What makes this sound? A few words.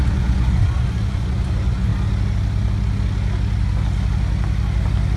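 SUV exhaust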